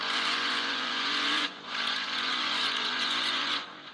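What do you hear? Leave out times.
A Yamaha motocross bike's engine heard from the rider's helmet camera, revving up and down as it is ridden hard round a dirt track.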